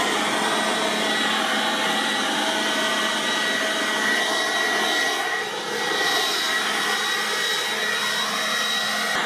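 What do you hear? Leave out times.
Ozito 18V cordless leaf blower running steadily at full speed: a rushing of air with a high, even electric-fan whine, the tone wavering a little as it goes.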